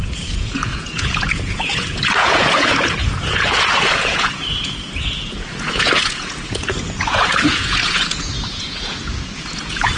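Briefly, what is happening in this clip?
Pond water splashing and sloshing as a person wading waist-deep works a rope around a submerged log.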